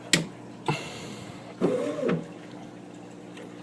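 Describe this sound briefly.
Hands working the paper and print-head carriage of a TRS-80 Line Printer V.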